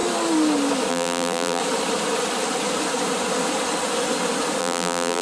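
Mountain stream cascading over a small rocky waterfall into a foaming pool: a steady rushing splash of falling water.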